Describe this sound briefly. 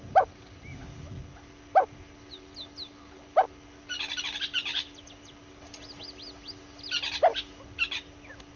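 Wild birds calling.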